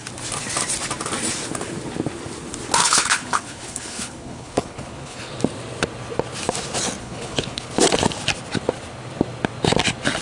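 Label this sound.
clicks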